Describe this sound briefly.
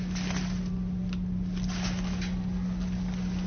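A fabric wet-tissue case being handled.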